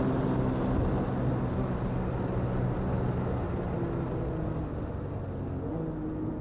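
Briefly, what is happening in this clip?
A Porsche GT3's flat-six engine at full throttle on a race track.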